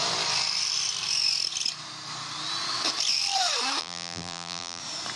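Corded electric drill boring through the metal top of an emptied aerosol spray-paint can, the bit grinding on the thin tin. It eases off briefly about two seconds in, grinds again with a wavering whine, and stops about four seconds in.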